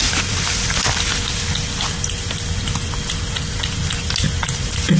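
A cat lapping milk from a small dish: a faint, uneven run of quick wet tongue clicks, about three or four a second, with one soft low knock near the end.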